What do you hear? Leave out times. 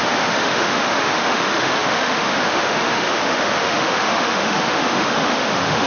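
Stormy sea surf: waves breaking and washing up a sandy beach in a steady, unbroken rush.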